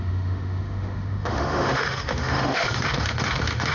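Skateboard wheels rolling on rough asphalt, starting suddenly about one and a half seconds in, then a run of sharp clacks and knocks as the board hits a concrete curb and the skater slams off it on a failed trick.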